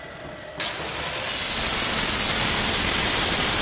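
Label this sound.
tile cutter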